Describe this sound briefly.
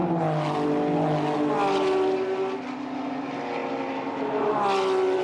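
Several GT race cars running hard past on the circuit, one after another. Their engine notes slide down in pitch several times, each with a brief rasp.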